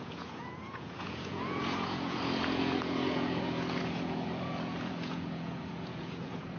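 A motor vehicle's engine running steadily nearby, swelling about two to three seconds in and then slowly fading, as if passing. Three short rising squeaks come in the first three seconds, over light crackling of dry leaves underfoot.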